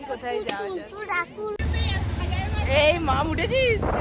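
Women's voices talking and laughing. About two seconds in, a steady low rumble of a moving motorcycle begins abruptly under the voices, with high excited laughing near the end.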